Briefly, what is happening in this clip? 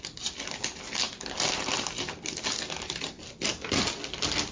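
Thin plastic wrapping on a crib mattress crinkling and rustling as it is handled and cut open with scissors, with irregular sharp snips and clicks.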